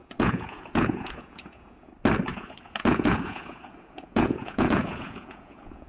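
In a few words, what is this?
fireworks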